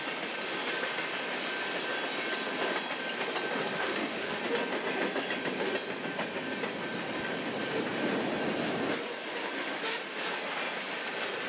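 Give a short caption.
Freight cars of a long mixed train rolling past close by: steel wheels clattering over rail joints over a steady rumble.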